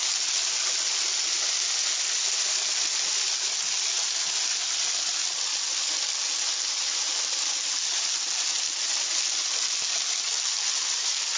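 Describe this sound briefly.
Small waterfall spilling down a rock face: a steady, hissing rush of falling water.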